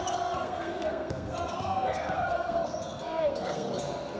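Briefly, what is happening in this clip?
Live basketball game sound in a gym: a ball dribbling on the hardwood floor, sneakers squeaking in short glides as players cut and run, and a murmur of crowd and player voices throughout.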